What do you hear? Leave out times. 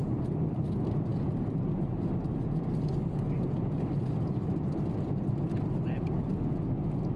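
Steady airliner cabin noise in flight, a loud, even low roar. A few light clicks and rustles come from a cardboard meal box being opened and handled.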